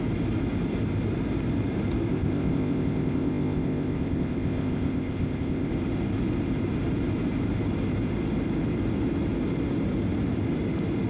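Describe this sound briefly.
Cabin noise inside a Boeing 737-800 on short final: steady engine and airflow noise.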